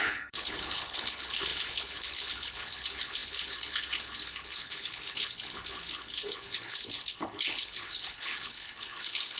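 Water from a hose running and splashing onto a rusty knife blade and a metal grate as the blade is rinsed and rubbed down. It starts about half a second in, after a couple of brief loud sounds, and then runs on steadily.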